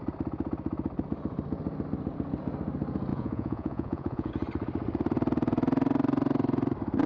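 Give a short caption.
Honda CRF450 dirt bike's single-cylinder four-stroke engine heard from the rider's helmet as the bike rides a dirt trail.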